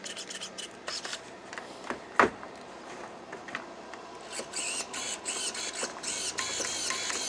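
Hobby RC servos on a nitro buggy being worked from the transmitter. In the second half they give a rapid string of short rising-and-falling whines, after light clicks and a single knock about two seconds in.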